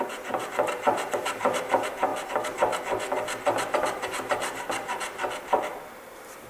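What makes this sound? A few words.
block plane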